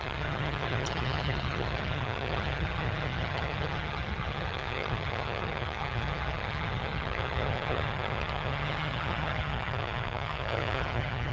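Shallow river flowing over gravelly riffles, a steady rushing hiss, with wind buffeting the microphone as a low, uneven rumble underneath.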